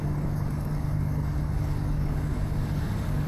Largo Paolo Grassi, 20121 Milano, Italia (latitude: 45.4732 longitude: 9.18265
tram di milano (romanlux) Edirol r-09hr
1/2/2010 h13,30
Italia, European Union